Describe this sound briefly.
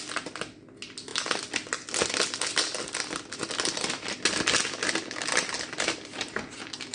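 Clear plastic bag crinkling as hands open it and pull out a coil of wire fairy lights: dense crackling rustles in long runs.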